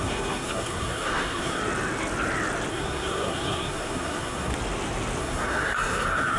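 Tomato sauce and eggs simmering in a large iron pan, a steady bubbling hiss, with a few sharp clicks of a metal slotted spatula against the pan, the loudest near the end.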